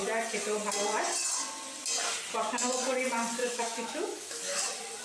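A steel spatula stirring and scraping meat that is sizzling in a steel kadai as it is browned with spices and tomato, with short metal-on-metal scrapes and clinks. A wavering pitched tone sounds behind it.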